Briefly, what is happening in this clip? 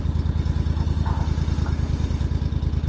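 Small engine idling steadily, with an even, fast beat of firing pulses.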